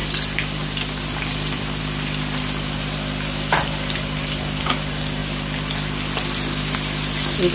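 Freshly added sliced onions frying in hot oil in a non-stick pan, sizzling steadily with a few sharp crackles. A steady low hum runs underneath.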